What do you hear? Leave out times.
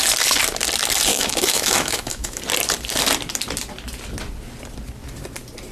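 A foil trading-card pack from a 2022 Donruss UFC box crinkling as it is torn open.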